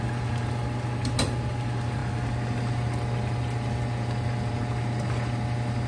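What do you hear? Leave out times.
A steady low hum with a thin whine above it, under a pan of thick chicken-and-potato sauce simmering on the cooktop. A metal spoon clinks against the skillet a handful of times as the stew is stirred.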